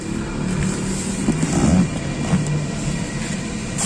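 Low steady hum of a vehicle running in the background, with a few faint small noises.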